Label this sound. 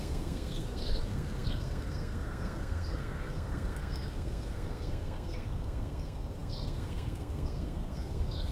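birds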